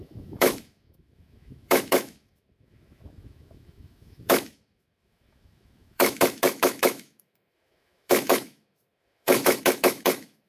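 AR-15-type rifle fired semi-automatically from a bench rest: single shots, pairs and quick strings of five or six rapid shots, about twenty in all, running the 20-round magazine empty.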